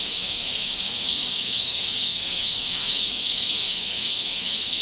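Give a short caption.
A steady, high-pitched chorus of insects, with a fast pulsing trill.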